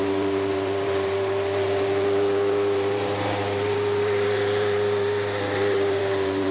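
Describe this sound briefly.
BMW M12 Formula 2 inline-four racing engine in a BMW 2002 Group 5 hillclimb car, revving hard on a chassis dynamometer.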